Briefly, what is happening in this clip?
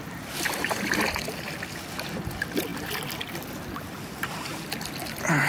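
Water sloshing and dripping around a kayak as it drifts and is paddled.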